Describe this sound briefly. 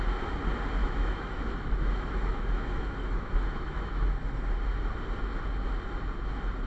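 Steady rush of wind on the microphone and road noise from a motorcycle cruising at steady speed, with a deep rumble beneath that holds even throughout.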